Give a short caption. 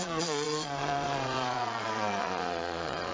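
Yamaha YZ dirt bike engine pulling hard through the gears: its pitch climbs and drops back several times as the rider shifts up.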